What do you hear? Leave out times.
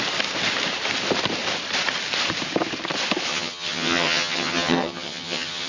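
Thin plastic trash bags rustling and crinkling continuously as gloved hands rummage through them.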